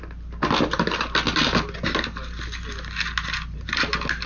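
Light clicks, taps and rustles of a hand rummaging among small parts in a clear plastic parts box, in two short bouts, over a faint steady low hum.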